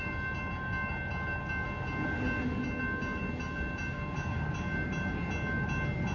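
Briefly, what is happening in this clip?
Loaded welded-rail flatcars rumbling past slowly on the rails, while a grade-crossing warning bell rings steadily over them.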